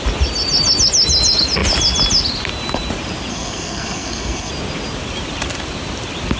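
A small songbird singing a quick run of about a dozen high, downslurred notes that lasts about two seconds, starting about half a second in, over otherwise quiet evening woods. A few faint clicks follow.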